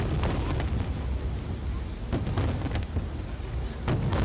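Fireworks display: aerial shells bursting, several sharp bangs over a continuous deep rumble, the heaviest bang near the end.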